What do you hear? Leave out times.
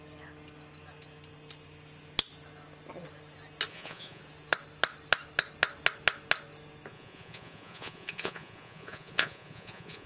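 Hand hammer striking a knife blade made from a piece of brake disc rotor on a steel post anvil.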